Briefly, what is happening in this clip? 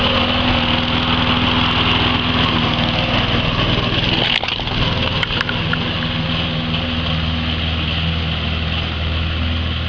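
Petrol walk-behind lawn mower engine running steadily with its throttle held down, its note shifting slightly as it goes.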